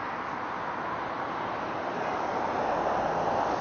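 Road traffic: a steady rush of passing cars that slowly grows louder.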